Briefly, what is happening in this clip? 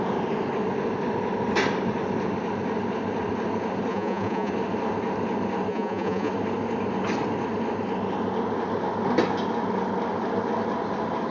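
Railway turntable turning with two small diesel shunting locomotives on it: a steady mechanical hum and rumble, with a few sharp clicks and knocks now and then.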